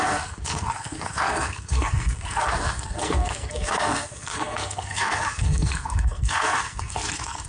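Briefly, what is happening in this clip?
Hands splashing and squelching in shallow muddy water, in quick irregular bursts, as they grope through the mud for fish.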